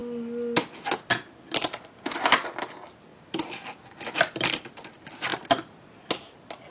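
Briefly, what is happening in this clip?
Fingerboard clacking on a wooden fingerboard park.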